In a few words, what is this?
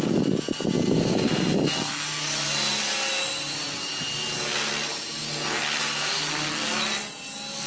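RC helicopter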